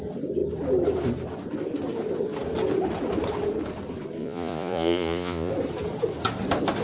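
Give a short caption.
A loft full of teddy pigeons cooing, many overlapping low coos going on without a break.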